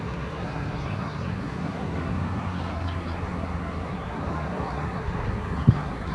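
Car engine and road noise while driving: a steady low drone, with faint short high chirps over it.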